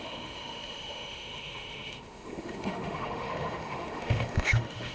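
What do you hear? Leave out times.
Scuba diver breathing through a regulator underwater.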